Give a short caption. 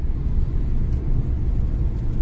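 Steady low road and engine rumble of a car driving along a highway, heard from inside the cabin.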